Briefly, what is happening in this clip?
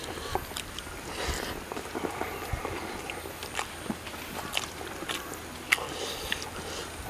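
Close-up eating sounds of a person chewing rice and chicken: wet chewing and lip smacks with irregular sharp mouth clicks.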